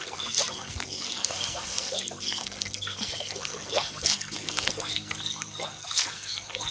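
Nile tilapia splashing at the pond surface as they feed on floating pellets: an uneven patter of small splashes and slaps over a steady wash of water. The fish are feeding less eagerly than usual.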